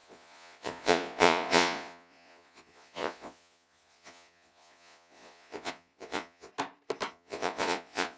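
Small screwdriver prying and picking at the case seam of a Mitsubishi CM300DY-24H IGBT module, making sharp clicks and cracks. A cluster of loud ones comes about a second in, then a quick irregular run of about a dozen clicks near the end.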